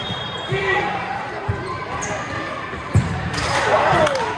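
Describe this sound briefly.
Futsal match in an echoing sports hall: the ball being kicked and bouncing on the court in scattered knocks.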